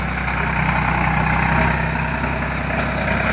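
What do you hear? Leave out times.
Sonalika tractor's diesel engine running steadily under load while the BULL loader and backhoe work.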